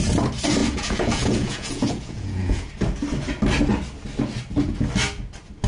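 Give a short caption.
Packaging being handled: a styrofoam insert and cardboard box rubbing, scraping and knocking irregularly as flaps are opened and folded.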